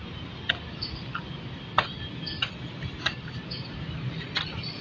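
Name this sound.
footsteps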